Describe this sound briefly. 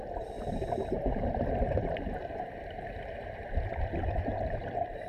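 Muffled underwater water noise heard through a camera's waterproof housing, gurgling and sloshing.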